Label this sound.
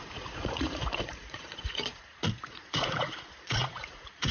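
ice chopping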